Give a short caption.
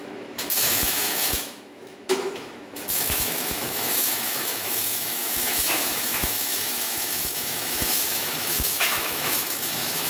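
MIG welding arc crackling and hissing as beads are laid on steel stair stringers. It stops and restarts several times, with short pauses between welds.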